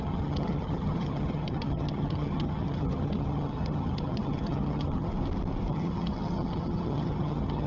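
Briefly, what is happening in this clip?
Steady road and engine rumble of a moving car recorded from inside by a dashcam.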